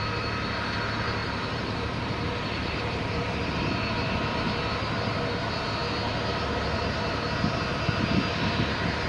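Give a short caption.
Jet airliner engines running at high power close by during a takeoff: a steady rush of engine noise with a high, steady whine.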